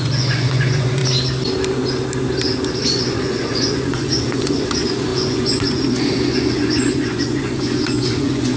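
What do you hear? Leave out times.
Evening field ambience: insects trill steadily, with scattered short bird chirps and a few faint clicks over a steady low hum.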